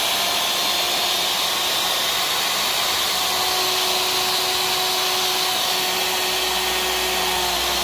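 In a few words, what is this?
router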